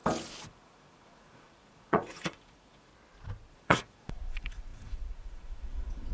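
A few separate sharp knocks and clatters, then a steady low rumble that starts suddenly about four seconds in.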